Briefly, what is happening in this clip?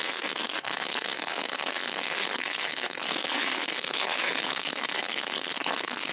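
Handheld electric router cutting a deep mortise in wood.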